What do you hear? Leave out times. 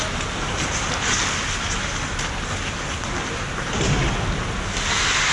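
Ice hockey practice on a rink: skates scraping the ice, with sticks and pucks clattering and knocking.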